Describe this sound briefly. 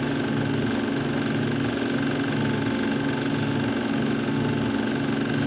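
Steady mechanical drone, like a motor running.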